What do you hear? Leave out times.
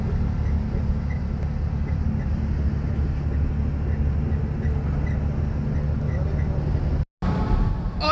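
Steady low rumble of a vehicle in motion, loud and even throughout.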